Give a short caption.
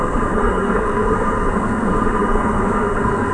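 Diamond DA40 NG's Austro AE300 turbo-diesel engine and propeller droning steadily in flight, heard inside the cockpit.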